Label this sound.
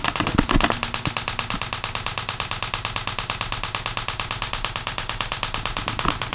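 electric spark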